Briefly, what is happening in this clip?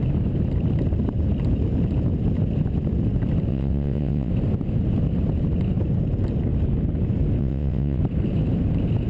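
Loud, steady low rush of airflow buffeting the hang glider's keel-mounted camera microphone in flight.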